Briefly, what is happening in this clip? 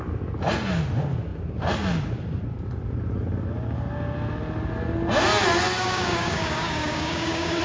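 Open-class hillclimb motorcycle engine revving hard, its pitch swinging up and down as the throttle is worked on the climb.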